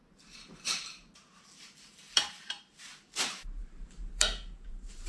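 A handful of light, sharp clicks and taps of small hard objects, irregularly spaced over faint hiss, with a low hum coming in about two-thirds of the way through.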